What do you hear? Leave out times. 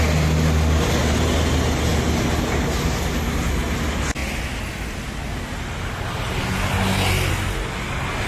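Heavy diesel trucks passing close by in steady road traffic.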